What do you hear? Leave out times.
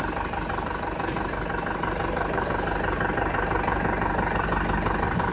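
Mahindra 475 DI tractor's four-cylinder diesel engine running steadily.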